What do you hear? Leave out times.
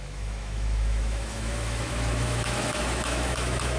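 A steady low rumble throughout.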